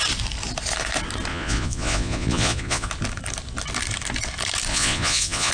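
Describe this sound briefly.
Foil trading-card pack wrapper crinkling and tearing as it is opened by gloved hands, faint and irregular.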